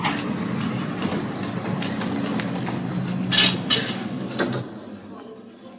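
Electric milk float driving along a street, a steady hum, with two sharp clinks about three and a half seconds in; the sound drops away about four and a half seconds in.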